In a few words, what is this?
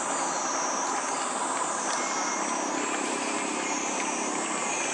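cicada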